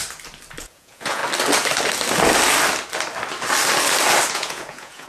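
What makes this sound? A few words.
plastic wrap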